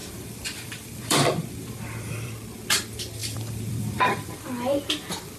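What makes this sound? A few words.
fly swatter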